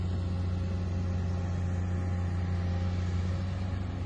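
Diesel engine of a hydraulic excavator running at a steady speed: an even low hum that holds one pitch throughout.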